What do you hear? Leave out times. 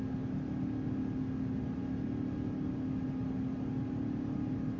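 Airbus A350 cabin noise from a seat over the wing during the climb after takeoff: the Rolls-Royce Trent XWB turbofans and airflow make a steady drone.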